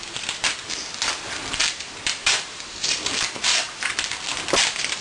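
Packaging crinkling and crackling as the padding wrapped around a new ball-jointed doll is handled and pulled off: a run of irregular short crackles and clicks.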